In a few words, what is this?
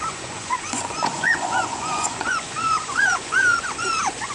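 puppy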